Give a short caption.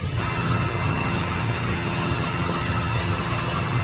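EGO 42-inch electric zero-turn mower running its blade motors while cutting grass.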